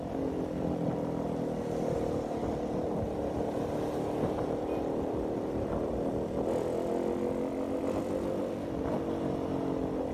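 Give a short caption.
Motorcycle engine running while riding, its pitch rising and falling repeatedly as it speeds up and slows down.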